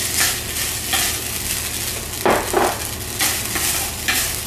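Konjac noodles sizzling in a little olive oil in a nonstick frying pan as they are tipped in from a bowl and stirred with wooden chopsticks: a steady sizzle broken by short stirring strokes, the sharpest about two and a half seconds in.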